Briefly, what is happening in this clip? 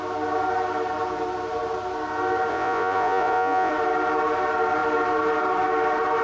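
Nathan AirChime J3 three-chime locomotive air horn blowing one long, steady chord.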